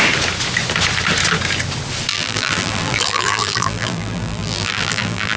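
Glass liquor bottles and a drinking glass clinking against each other and the drinks tray in a string of short knocks, with liquor being poured into the glass.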